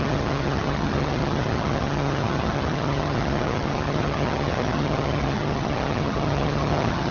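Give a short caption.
A fast, churning whitewater river rushing steadily below.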